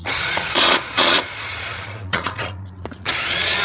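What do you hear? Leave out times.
Harley-Davidson Dyna FXDX's Twin Cam 88 V-twin being cranked over on the starter in several short attempts, a sign of its hard starting.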